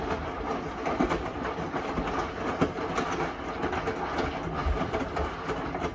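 Hotpoint integrated front-loading washing machine turning its drum on the first rinse of a whites 90 cycle, wet laundry tumbling with a steady clatter. It stops suddenly at the very end as the drum comes to rest.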